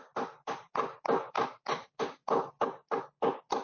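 One person clapping hands in steady applause, about four claps a second.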